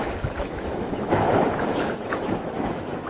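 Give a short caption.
Rough sea surf surging and washing around the shore, with wind buffeting the microphone; the wash swells up a few times.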